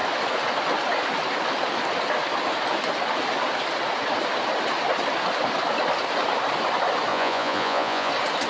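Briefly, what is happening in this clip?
Rain falling steadily on a corrugated roof and outside the screened windows: an even, continuous hiss with no breaks.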